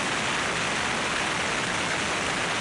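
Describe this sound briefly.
Steady rush of airflow and engine noise from a light aircraft in cruise at about 160 knots, picked up by a camera mounted outside on top of the fuselage. It holds even and unchanging throughout, with no distinct engine tone standing out.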